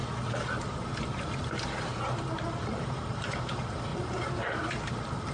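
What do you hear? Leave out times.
A wooden spoon stirring through a large pot of wet jambalaya rice, with irregular scrapes and clicks of the spoon against the pot over a steady low hum.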